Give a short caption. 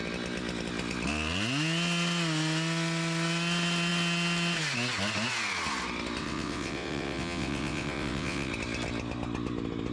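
Petrol chainsaw cutting into a sycamore trunk, held at high revs under load. The engine pitch drops and revs back up several times between cuts.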